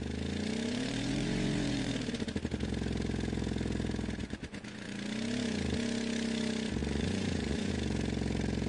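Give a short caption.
Sundown Audio SA-8 V.3 8-inch subwoofer driven hard open-air on a test bench with a low bass tone, its cone at long excursion. The low hum carries buzzing overtones that slide up and down in pitch, with a rush of noise above.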